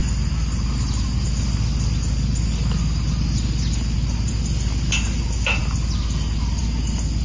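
Rural farmyard ambience: a steady low rumble and hiss, faint bird chirps near the start and again near the end, and two short snaps about five seconds in.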